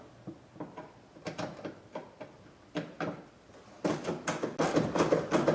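Irregular clicks and knocks of a socket on an extension and a ratchet being worked onto a 10 mm bolt up inside a car's wheel well, against the plastic inner fender liner. The knocking grows busier near the end and cuts off suddenly.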